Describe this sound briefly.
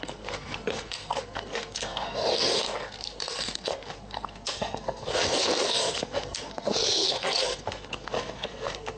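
Close-miked eating sounds: a metal knife scraping marrow out of a cooked beef bone, and the soft marrow eaten off the blade with wet mouth sounds and chewing.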